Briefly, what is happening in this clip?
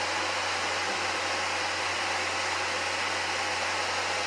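Air Venturi 220-volt high-pressure electric compressor running steadily, a constant whirring hiss over a low hum, as it pumps a high-pressure air tank up toward full pressure.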